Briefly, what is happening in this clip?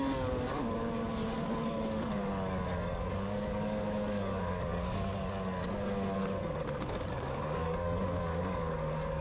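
2017 Husqvarna TC250 two-stroke motocross engine under hard riding on a dirt track.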